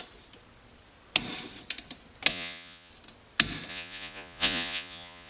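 Circuit breakers in a home electrical panel being snapped on by hand: five sharp clicks about a second apart.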